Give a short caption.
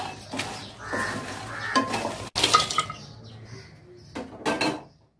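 Wooden spatula stirring and scraping pieces of cinnamon bark around a wok as they dry-roast, the dry bark rustling and clattering against the pan in irregular strokes. The turning keeps the cinnamon from burning.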